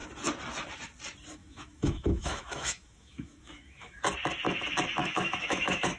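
Felting needle stabbing repeatedly through wool fibres into a foam pad: a run of rapid soft taps that pauses briefly about three seconds in and then picks up again, faster and denser. A single dull thump comes about two seconds in.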